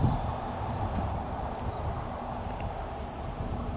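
Steady high-pitched chorus of insects chirring in the field, with a low rumble underneath.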